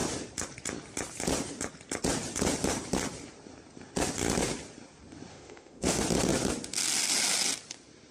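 81-shot 20 mm firework barrage firing its finale: rapid launch thumps and bursting shells, with a short lull about three and a half seconds in. Near the end comes a quick cluster of bursts and then a dense spell of crackling from the crackling chrysanthemum stars, which dies away just before the end.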